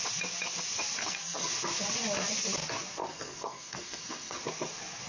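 Chopped garlic and freshly added onion sizzling in hot oil in a metal frying pan while a wooden spatula stirs, knocking and scraping against the pan. The sizzle is strongest in the first half and fades after about three seconds, while the spatula knocks keep on.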